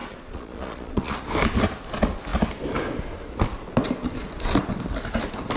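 Knife slicing through the tape and cardboard of a shipping box, with irregular scrapes and knocks of hands working the cardboard flaps.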